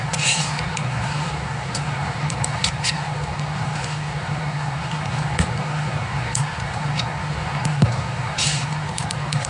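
Small plastic building bricks clicking and snapping as fingers press them together and handle them: scattered faint clicks, with three sharper snaps between about five and eight seconds in, over a low steady hum.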